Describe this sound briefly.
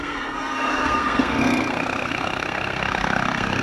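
Hilti electric demolition hammer running, its point hammering rapidly into bedrock, with a steady motor whine.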